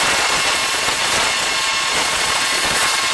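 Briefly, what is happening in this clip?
Sped-up dockside ambience from time-lapse recording: a steady, high-pitched whirring hiss with no distinct events.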